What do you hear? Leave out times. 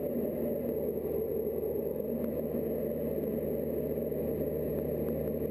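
Diamond DA40's piston engine and propeller droning steadily in flight, heard inside the cockpit, with a few steady low hum tones beneath the drone.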